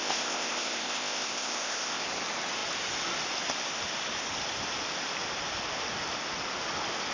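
Steady, even rushing noise outdoors, with no other sound standing out apart from a few faint knocks.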